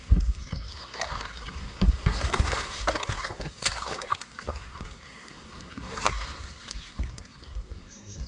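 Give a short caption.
A hooked chub splashing and thrashing at the surface beside an inflatable belly boat as it is played on a spinning rod and drawn into the landing net, with water sloshing around the boat in irregular bursts.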